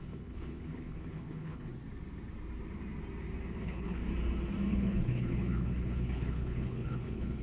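Diesel engine of an articulated truck pulling slowly past, a low rumble that swells to its loudest a little past halfway and then eases off.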